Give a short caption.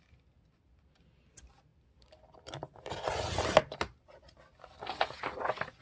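Sliding-blade paper trimmer cutting through a folded book signature at the spine.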